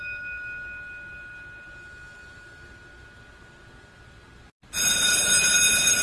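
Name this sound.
bell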